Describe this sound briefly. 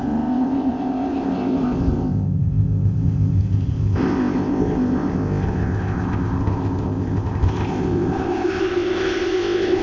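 Drag-race cars doing burnouts one after another, engines held at high revs with the rear tyres spinning.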